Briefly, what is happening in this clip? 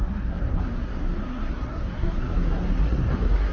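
City street traffic.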